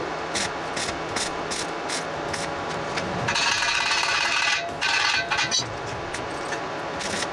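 Metalwork on a steel tank during arc welding of its steel legs: a run of sharp metal knocks and taps, then a dense, harsh crackle a little past the middle, with a few more knocks near the end.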